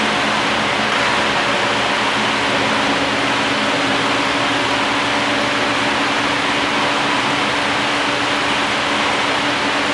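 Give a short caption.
Steady background noise with a low hum.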